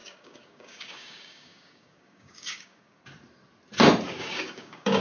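Kitchen knife cutting through a pear on a table: small clicks and scraping, then a loud knock a little after three and a half seconds in as the blade goes through and strikes the table, and a second, shorter knock near the end.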